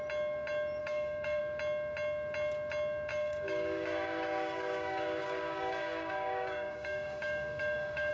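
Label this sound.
train horn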